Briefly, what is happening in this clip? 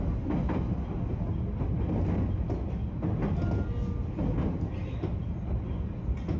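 JR Kyushu 813 series electric train running along the track, heard from the cab: a steady rumble of wheels on rail, broken by repeated clicks from the rail joints.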